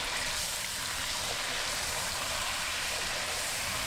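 Hot oil bubbling and sizzling hard around a batch of raw matchstick potatoes just lowered into it for deep-frying: a steady, dense hiss as the water boils out of the potatoes.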